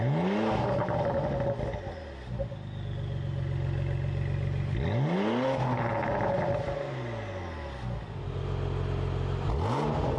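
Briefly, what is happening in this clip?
Porsche Macan Turbo's twin-turbo V6 free-revving through an Armytrix valvetronic exhaust with the valves closed. It settles back to idle between about seven quick throttle blips, each a rise and fall in pitch.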